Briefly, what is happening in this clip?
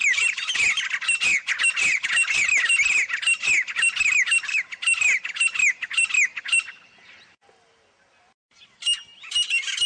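Grey francolins calling in four long bouts of fast, loud, closely repeated notes, with short pauses between bouts.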